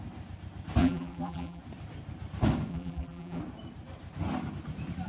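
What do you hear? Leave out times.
Mahindra Jivo mini tractor's engine running while its tipping trailer dumps a load of dragon fruit stem cuttings.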